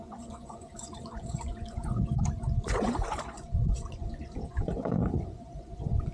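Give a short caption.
Water splashing and dripping beside a kayak while a hooked striped bass is fought and brought in, with a few sharp knocks.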